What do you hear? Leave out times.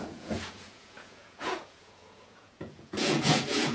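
Handsaw cutting through maple, with rasping back-and-forth strokes.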